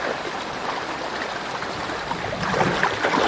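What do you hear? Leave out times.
Light rustling and small splashes of leafy stems being handled at the water's edge.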